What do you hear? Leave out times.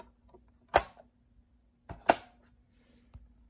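Plastic clicks and handling of a Yoton portable DVD player as a DVD is loaded: the lid is lifted, the disc is set in the tray and pressed onto the spindle with a sharp click, and the lid is snapped shut with a quick double click.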